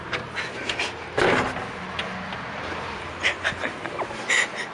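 Scattered knocks and clicks in a small room, with one loud thump about one and a half seconds in.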